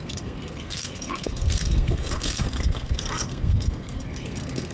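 Scattered metallic clinks and scrapes of a rock climber's hardware, carabiners and quickdraws on the harness, as he starts up the rock.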